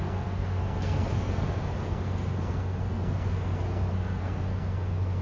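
A steady low mechanical hum under a constant rushing noise, with no change in pitch or level.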